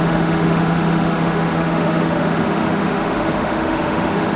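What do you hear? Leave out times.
Steady mechanical hum, a constant low drone with a few evenly spaced overtones.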